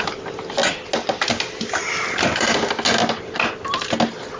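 About a dozen light, irregular clicks and taps, spaced unevenly.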